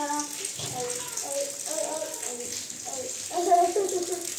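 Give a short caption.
A metal ladle knocking and clinking in an aluminium pot of rice.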